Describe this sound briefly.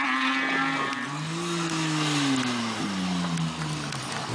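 Rally cars passing one after another on a closed stage, engines revving up and down through gear changes.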